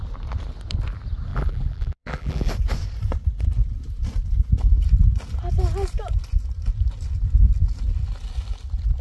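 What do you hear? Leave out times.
Footsteps on a stony dirt track and hillside, with plastic bags rustling and a low rumble of wind on the microphone.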